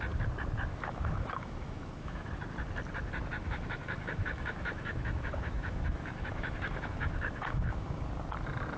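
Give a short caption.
French bulldog panting rapidly in a quick, even rhythm.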